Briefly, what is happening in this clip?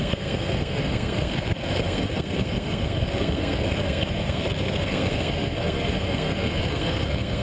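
Honda VFR800's V4 engine running at a steady cruise, heard under a constant rush of wind and tyre noise on a camera mounted low by the front wheel.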